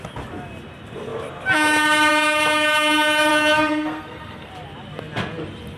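An Indian Railways train horn sounds one long, steady blast lasting a little over two seconds, starting just under two seconds in.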